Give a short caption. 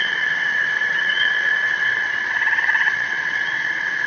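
Night chorus of frogs calling.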